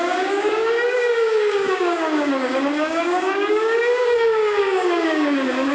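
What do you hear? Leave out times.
Outdoor tornado warning siren wailing.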